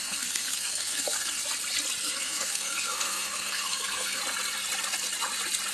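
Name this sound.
water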